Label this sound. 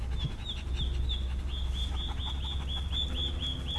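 dog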